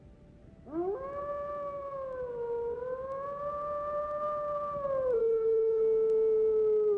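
Grey wolf howling: one long howl that sweeps sharply up about half a second in and wavers, then drops to a lower pitch about halfway through and slides slowly down.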